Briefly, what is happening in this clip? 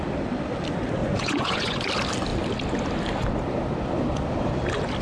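Shallow creek water running and gurgling close to the microphone.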